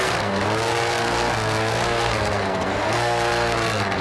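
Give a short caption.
Small off-road motorcycle's petrol engine revving up and down over and over as it is ridden over a dirt track, with wind rushing on the microphone.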